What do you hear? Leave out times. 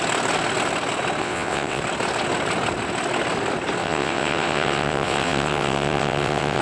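Class 37 diesel-electric locomotive's English Electric V12 diesel engine working hard under power, heard from the open cab window.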